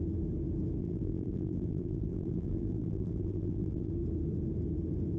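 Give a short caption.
Cabin noise inside a Boeing 737-800: the steady low drone of its CFM56 engines and airflow, unchanging throughout.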